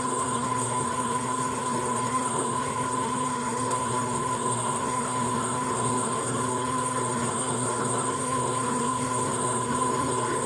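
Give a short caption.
Metal lathe running steadily with a constant whine while single-point threading a steel rifle barrel.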